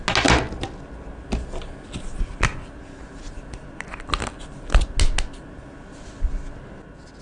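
Plastic felt-tip marker pens being handled: a scattered series of sharp plastic clicks and taps as a marker cap is pulled off and another clicked shut, quieter toward the end.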